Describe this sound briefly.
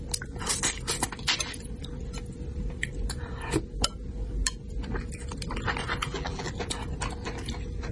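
Close-up eating sounds: chewing, wet lip smacks and slurps of braised fish and broth, with scattered sharp clicks from chopsticks on the bowl, over a steady low hum.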